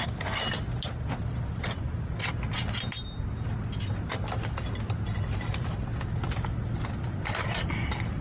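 Aluminium roller-furler foil sections clicking, knocking and scraping as they are worked apart by hand, over a steady low rumble. Near the end comes a short metallic ring, and the rumble cuts off suddenly.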